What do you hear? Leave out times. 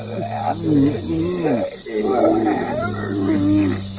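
Several low, overlapping moaning voices, each rising and falling, over a steady low drone: the groaning of zombies approaching.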